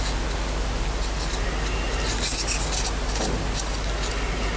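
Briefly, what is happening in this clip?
A stick stirring thick grease in a tin, with small sticky clicks over a steady low hum.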